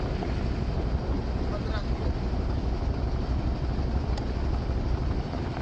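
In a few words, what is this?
boat engine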